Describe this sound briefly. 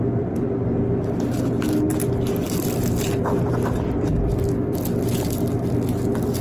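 Flaky croissant being torn apart by hand and chewed: faint, scattered crackles of crisp pastry.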